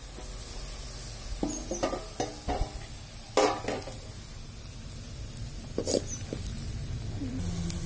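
Sliced onions sizzling in oil in an aluminium kadai as they fry toward light brown, with a slotted metal spoon scraping and clinking against the pan a handful of times as they are stirred.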